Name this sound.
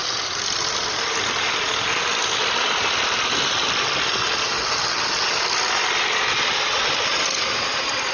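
engine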